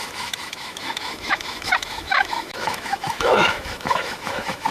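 Bow drill spinning fast: the wooden spindle is driven back and forth by the bow, rubbing and squeaking in the fireboard's socket, with a few sharper squeaks about one and a half to two and a half seconds in. The friction is heating the wood until it smokes, the first stage of making an ember.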